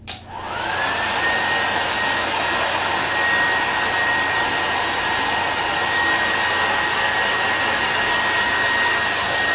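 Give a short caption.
Handheld hair dryer switched on.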